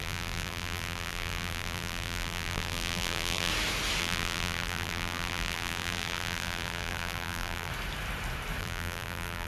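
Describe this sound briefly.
Snow-melting pipe system (shōsetsu pipe) running.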